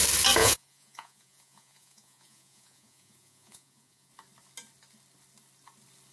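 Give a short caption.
Sliced onions sizzling as they fry in hot oil, stirred with a wooden spatula that clicks against the pot.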